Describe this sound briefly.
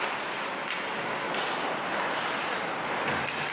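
Ice hockey play: skate blades scraping the ice and sharp clacks of sticks and puck over a steady hiss of rink noise.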